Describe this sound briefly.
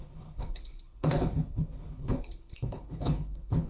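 Adjustable spanner and brass ceramic-disc tap cartridge clinking against the chrome tap body as the loosened cartridge is unscrewed. Irregular metallic clicks and clinks.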